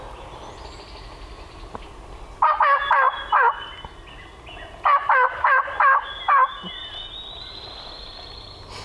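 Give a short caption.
Wild turkey gobbler gobbling repeatedly from its roost tree: several rapid, rattling gobbles in a row, with songbirds calling faintly in between.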